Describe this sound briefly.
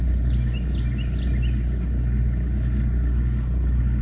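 A boat's generator running with a steady low hum. Small birds chirp a few short phrases over it now and then.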